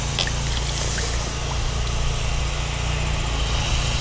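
Baitcasting reel being cranked to retrieve a crankbait, with a few faint clicks, over a steady low rumble.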